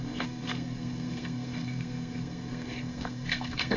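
A few faint, short clicks and taps from a plastic bottle of acrylic matte medium and its cap being handled, a couple in the first second and a cluster near the end, over a steady low electrical hum.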